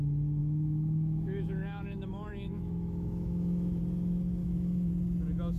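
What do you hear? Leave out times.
GTM supercar's engine heard from inside the cabin while driving. Its note climbs and falls with the throttle.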